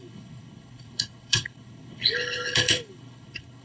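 Pen-style electric precision screwdriver backing out a mini PC's CPU heatsink screws. Its small motor runs for under a second about two seconds in, spinning up and winding down and ending in two sharp clicks. A few lighter clicks of the bit on the screws come before and after.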